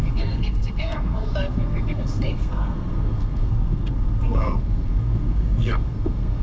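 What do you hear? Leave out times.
Steady low rumble of a car's engine and tyres heard inside the cabin while driving, with a few faint snatches of voice.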